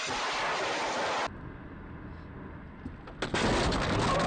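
Dashcam recordings of car collisions: two loud, distorted bursts of crash noise, each about two seconds long, the second full of rapid banging and crunching, with quieter road noise between them.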